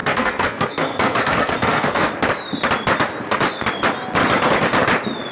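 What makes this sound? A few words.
firecrackers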